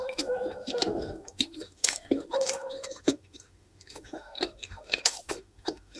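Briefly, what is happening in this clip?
Close-miked chewing of butter naan dipped in kadhai paneer gravy: dense small clicking mouth sounds, with a few dull low thumps along the way.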